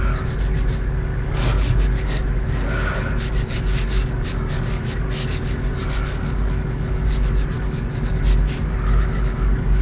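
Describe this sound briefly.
Pencil sketching on paper: short scratchy strokes in irregular runs with brief pauses between them, over a steady low background hum.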